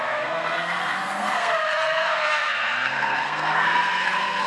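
Nissan S13 drift car's engine revving as it drifts, its pitch rising and falling, with the tyres screeching over it.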